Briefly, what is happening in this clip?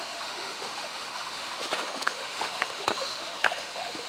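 Shallow creek water running and trickling over rocks, a steady rush.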